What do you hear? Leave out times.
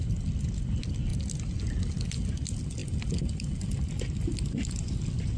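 Campfire crackling, with scattered sharp pops over a steady low rumble.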